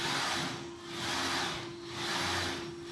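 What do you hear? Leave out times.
Servo-driven pick-and-place gantry running on high-speed ball screws.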